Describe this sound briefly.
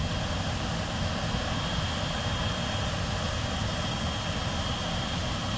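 Strasburg Rail Road No. 89, a 2-6-0 steam locomotive, hissing steam.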